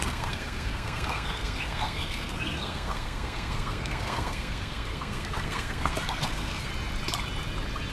Mariborski otok, river Drava, tiny sand bay under old trees - waves
bright green lights, wave writings change rapidly as winds stirs water flow, it is gone with another before you notice
Kamnica, Slovenia, 26 April